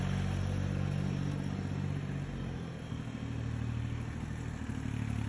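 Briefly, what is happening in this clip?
Small Kubota diesel tractor engines running as the tractors are driven, the engine note rising and falling at times.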